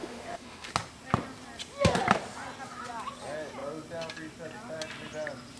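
Sharp snaps from youth bows being shot: single snaps about half a second in, and a louder cluster of several about one and a half seconds in. Children's voices are faint in the background.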